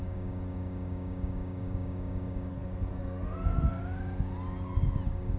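FPV quadcopter's electric motors whining with a steady hum, their pitch sweeping up and then back down about three and a half seconds in as the drone manoeuvres.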